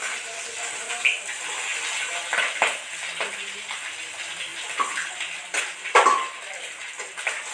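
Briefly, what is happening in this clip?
Fish pieces sizzling as they fry in oil in a steel kadhai, with scattered clinks of metal utensils against the pan.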